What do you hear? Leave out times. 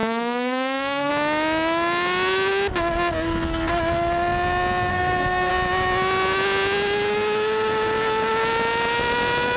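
Kawasaki ZX-6R inline-four engine at high revs under hard acceleration, with heavy wind rush.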